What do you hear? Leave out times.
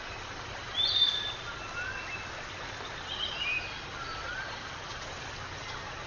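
Many birds calling at once: chirps, short whistles and repeated rising notes over a steady background hiss.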